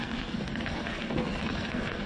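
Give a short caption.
Aluminium hardtail Specialized Rockhopper mountain bike ridden fast over a dirt trail: a dense crackling, rushing noise of knobby tyres on dirt and leaves, with scattered sharp knocks and rattles from bumps.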